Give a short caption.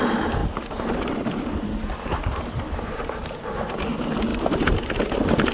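Mountain bike riding along a dirt singletrack: knobby tyres rolling over dirt and leaf litter, the bike knocking and clicking over bumps, with wind rushing over the microphone.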